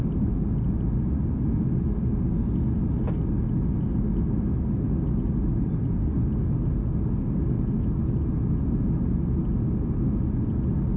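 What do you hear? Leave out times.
Cabin noise of a Boeing 737 MAX 9 at takeoff, heard from a window seat behind the wing: its CFM LEAP-1B engines run at takeoff power with a steady low rumble.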